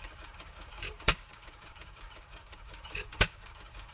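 Fairbanks Morse hit-and-miss engine running. It fires twice, about two seconds apart, each firing a sharp bang, and coasts between firings with a low rumble and faint ticking.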